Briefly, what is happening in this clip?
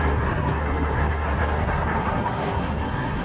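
Mercury two-stroke outboard motors idling steadily with a low, even hum. They are idled up a little high, which is taken as a way to keep them from stalling when shifted into gear.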